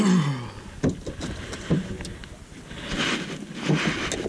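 Thuds and knocks on a small wooden skiff as fishing gear and bodies bump against it. A loud bump at the start carries a brief falling low tone, then a few sharper knocks follow, roughly a second apart.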